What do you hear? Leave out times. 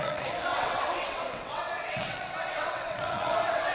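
Basketball bouncing on a hardwood gym floor amid indistinct crowd and bench voices echoing in the hall.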